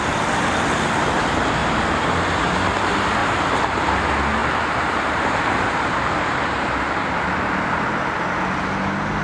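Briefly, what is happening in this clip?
Steady street traffic noise of cars and a PCC streetcar running along its tracks.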